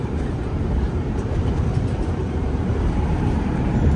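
Tata Prima 5530.S heavy tipper truck cruising at high speed, heard from inside the cab: a steady low rumble of engine and road noise.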